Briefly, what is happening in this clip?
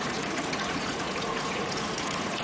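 Steady trickling and splashing of water circulating in a saltwater reef aquarium, with a faint steady hum underneath.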